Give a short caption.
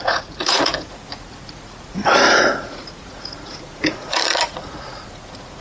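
Worm-drive hose clamp being tightened around a broom's bristles with a hand driver.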